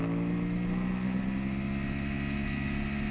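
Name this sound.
motorcycle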